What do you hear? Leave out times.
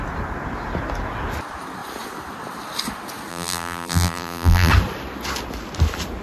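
Footsteps on a disc golf tee pad during a run-up and throw: a few soft steps.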